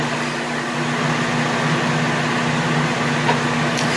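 A steady low mechanical hum of room background noise, like a running fan or air conditioner. A faint click comes near the end.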